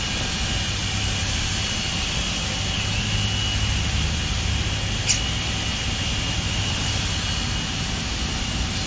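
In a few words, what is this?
ambient rumble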